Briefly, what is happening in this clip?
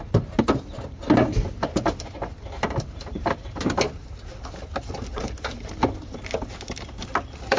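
Irregular clicks and knocks of plastic parts being handled as an air filter element, its housing and the ribbed intake hose are fitted back in an engine bay.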